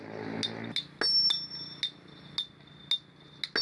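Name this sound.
hammer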